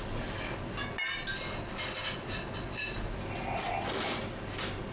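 Busy restaurant-kitchen clatter: porcelain dishes and cutlery clinking and knocking, with a sharp knock about a second in, over a steady low hum.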